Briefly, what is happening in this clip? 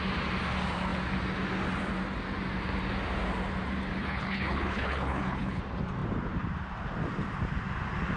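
Road traffic on a busy multi-lane city street: cars and buses passing close by, a continuous mix of engine and tyre noise that swells and eases as vehicles go past.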